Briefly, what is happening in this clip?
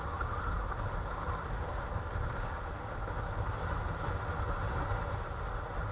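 Motorcycle riding along a road, its engine running steadily under a low rumble of wind on the microphone.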